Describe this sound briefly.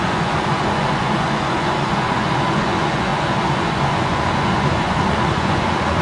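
Steady, even roar of a glassblowing studio's gas-fired furnace and burners.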